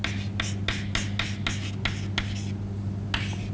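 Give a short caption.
Chalk writing on a chalkboard.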